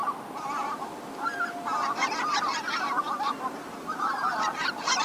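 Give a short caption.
Geese calling.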